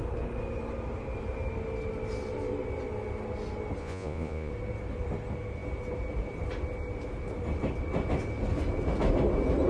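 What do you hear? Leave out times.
Interior running sound of a Seibu 2000 series field-chopper-controlled electric motor car on the move: continuous wheel and motor noise with a faint steady whine.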